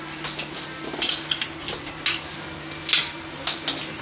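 A door being opened: several sharp metallic clicks and knocks from the knob and latch, the loudest a little past one second and just past three seconds in, over a steady low hum.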